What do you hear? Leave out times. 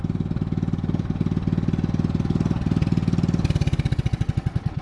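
Small boat engine running steadily.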